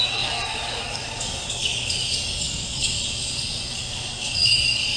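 Gym sounds during a basketball game: high sneaker squeaks on the court floor, several overlapping and coming and going, over faint crowd chatter and a low hum.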